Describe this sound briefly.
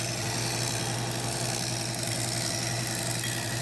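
Battery-powered Thomas toy engine's small electric motor and gearbox running with a steady whirring hum as it drives along wooden track pushing a line of wooden engines.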